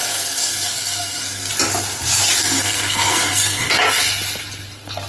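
Buttermilk sizzling in hot spiced oil in a steel pot as it is tempered; the sizzle fades as it settles. A steel spoon stirs through it, clinking against the pot a few times, about one and a half and three and a half seconds in.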